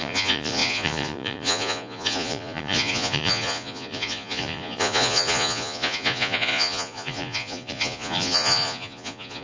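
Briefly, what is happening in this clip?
Glass marbles rolling through a HABA wooden marble run, with a rumble of rolling and a constant clatter of clicks as they knock along the zigzag slope, swirl around a wooden funnel bowl and run along the curved wooden rails.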